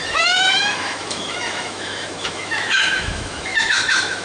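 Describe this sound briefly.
Rainbow lorikeets calling.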